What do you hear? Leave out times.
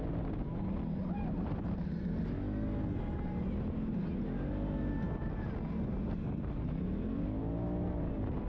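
Side-by-side UTV engine revving up and down over and over as it drives a sandy trail, over a steady rush of wind and rumble.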